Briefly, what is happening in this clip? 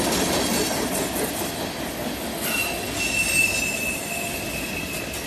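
Freight train's tank cars and covered hopper cars rolling past on a curve: a steady rumble and clatter of steel wheels on rail, with a few brief, thin, high-pitched wheel squeals from the curve.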